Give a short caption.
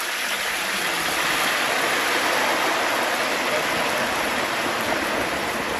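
Chicken feet deep-frying in a large wok of hot oil.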